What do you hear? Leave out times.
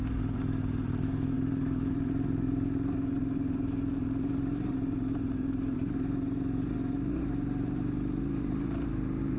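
Large adventure motorcycle's engine running under way.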